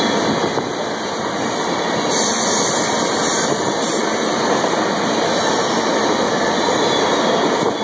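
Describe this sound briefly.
Freight train of ethanol tank cars rolling past at close range: steady noise of steel wheels running on the rails.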